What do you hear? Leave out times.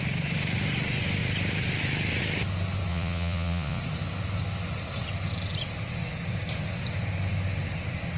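A steady low rumble runs throughout, with many short, high, downward chirps of small birds coming in quick runs.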